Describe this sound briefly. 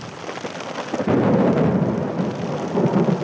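Thunderstorm: steady rain falling.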